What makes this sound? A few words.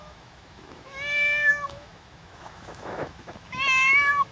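cat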